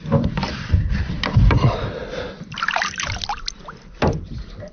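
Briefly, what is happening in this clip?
Water splashing and lapping against a small boat, with irregular knocks and clunks of handling on the boat.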